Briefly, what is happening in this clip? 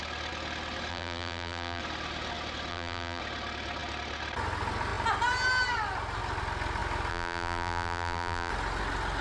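An old tractor-dozer's engine running steadily.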